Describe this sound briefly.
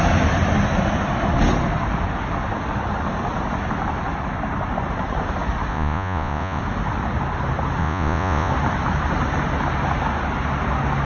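Road traffic on a multi-lane street: steady tyre and engine noise of passing cars.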